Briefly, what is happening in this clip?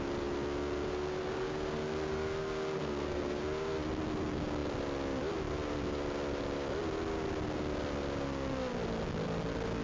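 Honda VFR's V4 engine heard on board at track speed, loud, its pitch climbing under acceleration and dropping sharply at gear changes.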